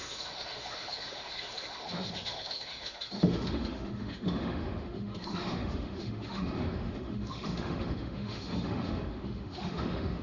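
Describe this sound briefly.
LG WT7800 top-load washer on its tub-clean cycle.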